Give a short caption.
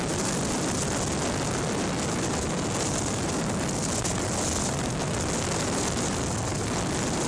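Wind buffeting the microphone over the steady run of a speeding inflatable boat's outboard engine, with water rushing past the hull.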